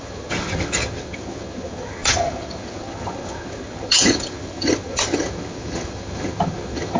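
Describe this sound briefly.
Crisp fried pappad being snapped and bitten into: a few sharp crunches.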